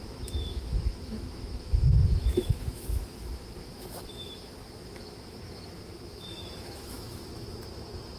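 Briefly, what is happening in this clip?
Insects droning steadily in the vegetation.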